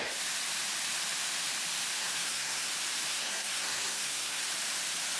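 Waterfall pouring down a tiered, layered rock face: a steady rushing hiss of falling water. Just under half a second in, it changes abruptly to a brighter, hissier rush.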